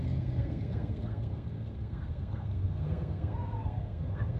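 Classic muscle-car V8 engines idling and creeping along in slow parade traffic, a steady low rumble.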